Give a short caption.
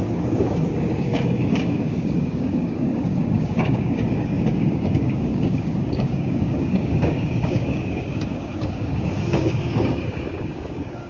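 Vintage narrow-gauge electric train rolling slowly past, its wheels rumbling and clicking over rail joints.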